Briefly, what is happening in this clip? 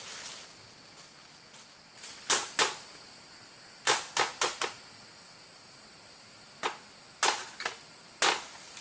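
Irregular sharp knocks, some coming in quick pairs and triples.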